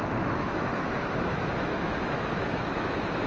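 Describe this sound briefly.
Waterfall: a whole river pouring through a narrow rock cleft, a steady rush of water at an even level.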